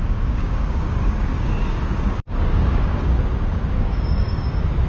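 Steady city street traffic noise with a low rumble, cut off for an instant about two and a half seconds in.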